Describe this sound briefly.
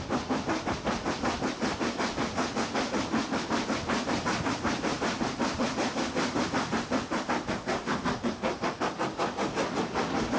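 Steam locomotive working hard, its exhaust thrash a steady, rapid beat of chuffs, heard from a carriage window behind the engine with the train's running noise mixed in.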